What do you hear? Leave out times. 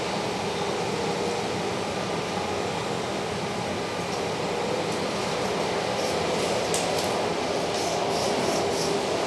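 Inside a moving SBS Transit C751C metro car: a steady rumble of wheels on rail and running noise with a faint motor whine.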